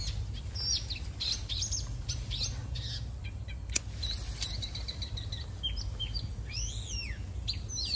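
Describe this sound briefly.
Several small birds chirping and whistling over one another.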